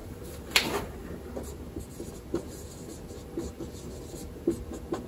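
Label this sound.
whiteboard marker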